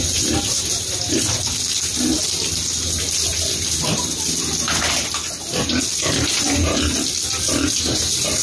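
A garden hose spraying water over fattener pigs and onto a wet concrete pen floor, washing off caked mud, with the pigs grunting now and then.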